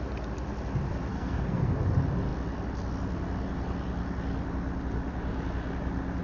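Boat engine running slowly in reverse, a steady low drone that swells briefly about two seconds in.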